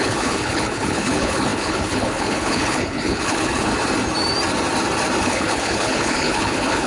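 Electric block-ice shaver running, its blade shaving a pressed-down block of ice into flakes with a steady grinding, scraping noise.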